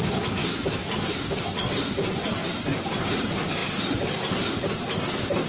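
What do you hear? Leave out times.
Wire mesh welding machine running in production: a steady, dense rattle of rapid clicks over a hiss from its welding heads and wire feed.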